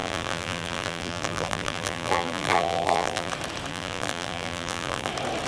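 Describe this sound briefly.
Skewered chicken wing sizzling over charcoal embers: a steady crackle of many small, quick pops from the fat and marinade cooking.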